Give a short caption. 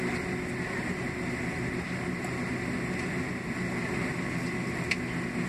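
Cabin noise inside a taxiing Boeing 767-300ER: the steady hum of its General Electric CF6-80C2B6 engines at low power, with a steady high whine.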